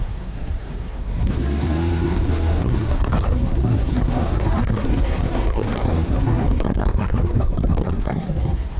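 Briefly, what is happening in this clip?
Yamaha YZF600R Thundercat's inline-four engine, fitted with an aftermarket Pipeworks exhaust, running under way at low speed in traffic, under a heavy rumble of wind on the helmet-mounted microphone.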